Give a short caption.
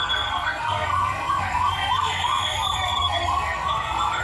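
Several police sirens sounding together.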